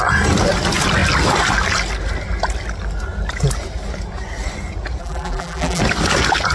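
Large common carp thrashing on a wet unhooking mat: bursts of wet slaps and splashes from its body and tail, just after the start, around a half to one and a half seconds in, and again near the end.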